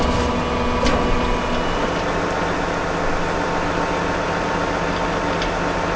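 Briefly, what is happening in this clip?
A vehicle engine idling steadily.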